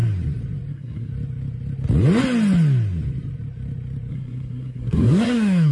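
Kawasaki Z900RS inline-four idling through a Moriwaki Monaka aftermarket muffler, blipped three times about three seconds apart. Each blip is a quick rise in revs and a slower fall back to idle.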